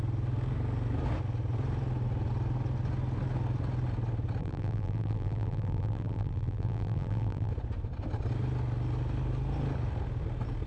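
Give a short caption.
The single-cylinder four-stroke engine of a 2001 Honda Recon 250 ATV running steadily as the quad rides along a rocky dirt trail, a constant deep drone with no let-up.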